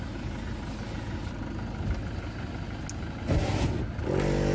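Flame bead-seating of an off-road tyre. About three and a half seconds in, aerosol gas sprayed into the tyre is lit and ignites with a sudden loud whoosh. Moments later a 12-volt air compressor starts with a steady buzz to inflate it, over the low running of an idling vehicle engine.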